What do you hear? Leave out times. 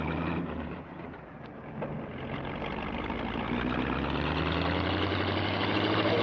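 A motor vehicle engine running and revving up.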